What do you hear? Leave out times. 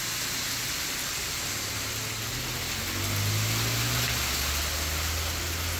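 Heavy rain falling steadily on a road, with a car approaching and driving past on the wet pavement.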